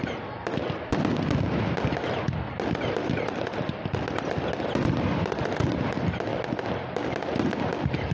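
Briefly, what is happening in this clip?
Fireworks display going off continuously: rapid pops and bangs of bursting shells and crackling stars.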